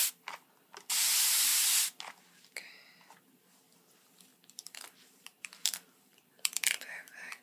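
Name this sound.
spray bottle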